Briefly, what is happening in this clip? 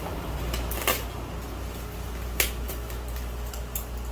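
About half a dozen sharp, separate clicks spread irregularly over a steady low hum.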